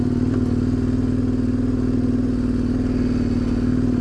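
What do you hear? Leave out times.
Adventure motorcycle engine running at a steady cruise while riding on a dirt road, its pitch shifting a little now and then with the throttle.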